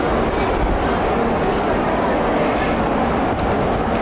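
A loud, steady rumbling noise with faint voices underneath it.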